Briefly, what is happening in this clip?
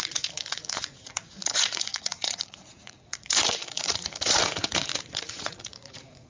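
Foil wrapper of a trading card pack crinkling and tearing as it is handled and ripped open by hand: a run of crackles.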